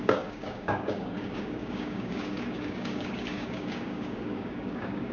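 Hot oil crackling in a frying pan over the steady hum of a running air fryer, with two sharp clinks of cookware about half a second in.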